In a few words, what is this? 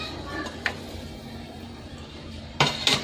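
water in hot pan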